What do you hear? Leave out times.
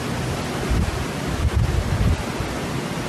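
Strong storm wind gusting through palm trees, a steady rushing hiss with irregular low buffets from wind hitting the microphone.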